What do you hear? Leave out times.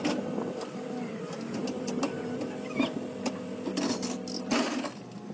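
An engine running steadily.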